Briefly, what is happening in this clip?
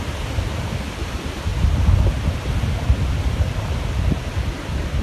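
Strong gusting wind rushing through leafy trees.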